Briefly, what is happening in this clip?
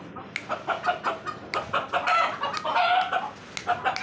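Many chickens clucking and calling without a break, with louder calls here and there that include roosters crowing.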